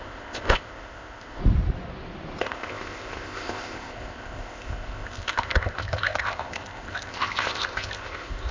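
Water splashing and trickling as a small fish is handled and let go back into a creek, with a low rumble on the microphone. There are two sharp knocks about a half and one and a half seconds in, and a dense patch of splashing in the last few seconds.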